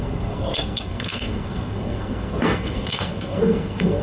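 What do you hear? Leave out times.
Hair-cutting scissors snipping hair.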